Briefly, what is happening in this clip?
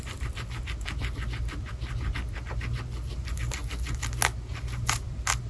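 Guinea pigs chewing celery stalks and leaves: quick, irregular crunches and wet clicks of biting and chewing.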